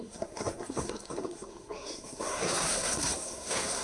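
A cardboard parcel box being opened by hand: scattered light taps and scrapes on the cardboard, then a louder rustling scrape of the flaps being pulled up about two and a half seconds in, with a sharp click near its end.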